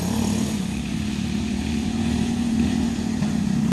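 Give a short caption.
Go-kart engine running as the kart laps a dirt track, its note rising and falling as the kart speeds up, slows through the turns and moves nearer and farther away.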